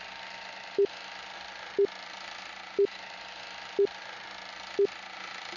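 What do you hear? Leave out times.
Countdown leader on a video slate.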